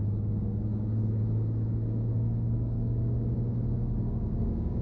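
A small helicopter's engine and rotors running, heard from inside the cabin: a loud, steady low hum that rises slightly in pitch about a second in and again near the end.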